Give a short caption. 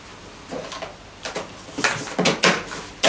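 Hard plastic clicks and knocks from handling a PAPR blower unit while its battery is fitted: scattered taps with a few sharp snaps.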